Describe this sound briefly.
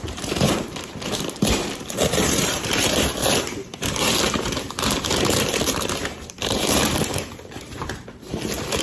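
Paper mailing bag crinkling and rustling as it is handled and pulled open, in irregular bursts.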